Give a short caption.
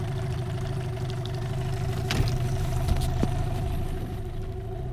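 Yamaha 15 hp tiller outboard motor running steadily at low speed.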